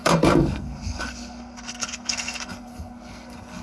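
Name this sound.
crimping pliers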